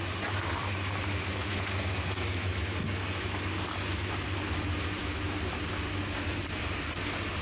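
A steady low hum, with scattered rustles and light clicks as bedding is carried and handled, and one sharp knock about three seconds in.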